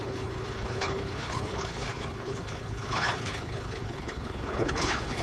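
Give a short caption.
Farm tractor engine running steadily, heard from inside the cab, with occasional knocks.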